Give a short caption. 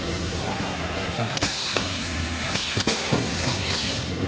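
PLC-controlled cover filling machine running.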